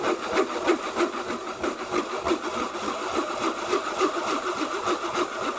Sound effects > Objects / House appliances
TOONSwsh-Blue Snowball Microphone Twirling Swishes, Medium Slow Nicholas Judy TDC
Medium slow twirling swishes.
slow, twirl, Blue-Snowball, medium, Blue-brand, swish